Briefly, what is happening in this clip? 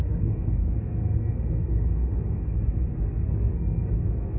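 Jet airliner cabin noise on the takeoff roll: the underwing turbofan engine at high thrust, a faint steady whine over a heavy low rumble as the plane speeds down the runway.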